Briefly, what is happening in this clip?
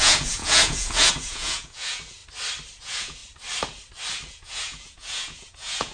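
Air being pumped through a hose into an inflatable catamaran pontoon.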